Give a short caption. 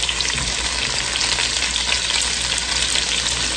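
Onion wedges sizzling steadily in the hot fat left from browning Cornish hens, in an enameled cast-iron Dutch oven, with a constant fine crackle.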